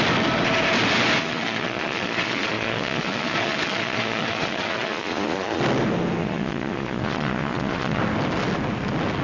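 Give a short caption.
Dubbed battle soundtrack.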